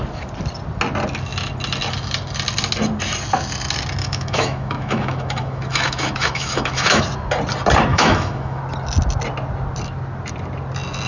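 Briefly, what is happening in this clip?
Aviation snips clicking and cutting through thin steel trim, with the sheet metal scraping and rattling as it is handled and bent.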